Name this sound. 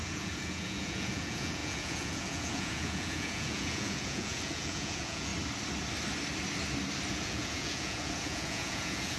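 train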